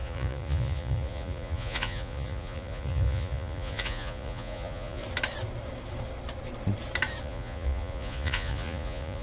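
A small robot's motors and servos working: a steady hum with a sharp click every second or two and occasional low rumbles.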